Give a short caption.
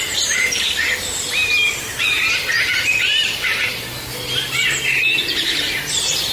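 Several small songbirds singing and chirping at once, overlapping phrases with bursts of rapid high trills.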